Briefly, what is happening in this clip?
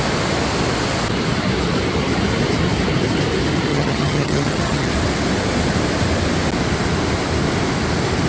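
Steady rush of Yongchu Falls, a waterfall pouring through a rock gorge into a pool.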